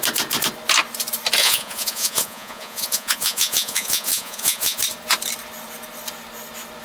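Dead blow hammer tapping in quick light blows, about ten a second, in two runs with a couple of single blows between, driving a hickory handle into the eye of a 12 lb sledge hammer head.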